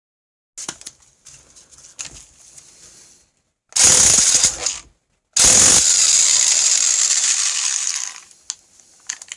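Electric impact wrench hammering on the 22 mm flywheel nut of a Polaris Indy 600 snowmobile engine: a short loud burst about three and a half seconds in, then a longer burst of about three seconds that slowly fades as the nut comes loose. A few light clicks and knocks of the socket being fitted come first.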